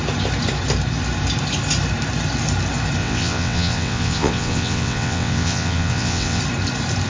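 Pork belly deep-frying in hot oil: a steady sizzle with fine crackles as the skin crisps.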